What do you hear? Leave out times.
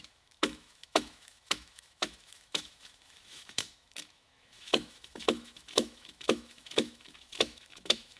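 TOPS CUMA Kage short sword, a 1095 carbon-steel blade, chopping the side limbs off a fallen log.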